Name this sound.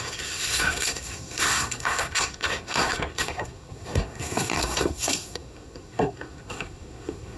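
parts handling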